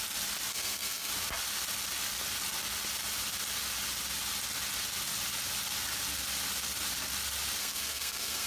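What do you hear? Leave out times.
Ground turkey with diced green pepper and onion sizzling in a large frying pan, a steady high hiss of browned meat frying.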